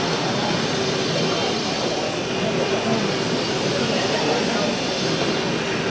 Noon bell of the Church of El Salvador, Nerja, Spain